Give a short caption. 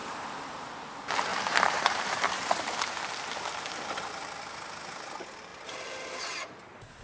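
Mazda CX-5 SUV with the 2.2-litre Skyactiv-D four-cylinder diesel driving by: tyre and engine noise swells as it comes near and fades as it drives away.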